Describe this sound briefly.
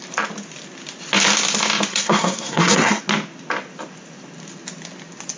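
Plastic kit parts bags crinkling and small parts clicking as they are handled on a desk.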